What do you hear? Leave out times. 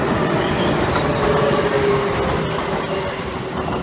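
Seibu 20000 series electric commuter trains running: the traction motor whine rises in pitch as a train moves off, over wheel-on-rail running noise.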